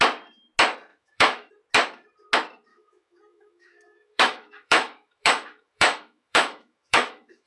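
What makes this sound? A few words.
hammer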